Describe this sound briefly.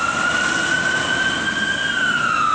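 Fire engine pulling out of the station, its engine running with a low rumble.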